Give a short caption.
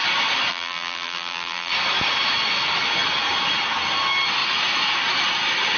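Vertical band sawmill sawing bengkirai hardwood boards: a steady, hissing sawing noise.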